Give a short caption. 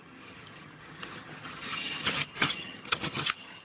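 A small hand hoe-cultivator digging into gravelly, stony soil.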